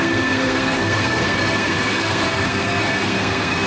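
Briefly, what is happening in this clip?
F-4 Phantom's J79 turbojet spooling up during start.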